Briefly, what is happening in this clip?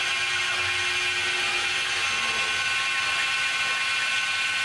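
Makita 750-watt die grinder, used as the spindle of a homemade CNC router, running at speed with a steady whine.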